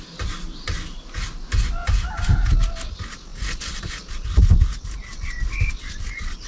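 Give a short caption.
Bristle paintbrush dabbing and scraping paint onto a hard-coated plastic jug in short scratchy strokes.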